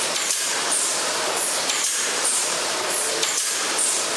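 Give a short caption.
Horizontal pouch packing machine running.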